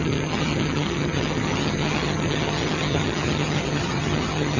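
Fast-flowing muddy floodwater rushing past, a steady unbroken rushing noise.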